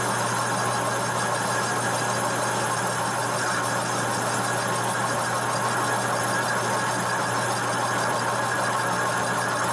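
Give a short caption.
Metal lathe boring out the inlet of a turbocharger's cast-aluminium compressor housing, the boring bar cutting steadily with the lathe's hum beneath. This is the housing being contoured to fit a billet compressor wheel.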